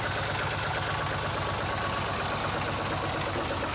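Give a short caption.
UTB 445 DTC tractor's diesel engine running steadily at idle, heard from inside its cab.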